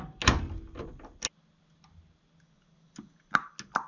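Socket wrench tightening a nut on an inverter's DC battery terminal: a few separate sharp metal clicks and knocks, then a quicker cluster of clicks near the end.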